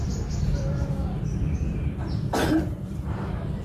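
A single short cough about two and a half seconds in, over a series of faint high chirps.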